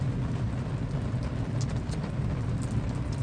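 Steady rain falling, an even hiss with scattered sharp ticks over a low rumble.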